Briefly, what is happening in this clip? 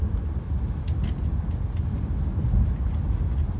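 Tohoku Shinkansen train running at speed, a steady low rumble heard inside the passenger car.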